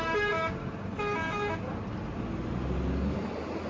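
Vehicle horn sounded twice in quick succession, each blast a short run of changing notes, over the steady engine and road rumble of a moving vehicle.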